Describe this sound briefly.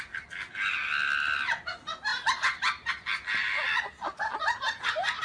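Rapid, high-pitched, excited vocal sounds like laughter, in short bending bursts.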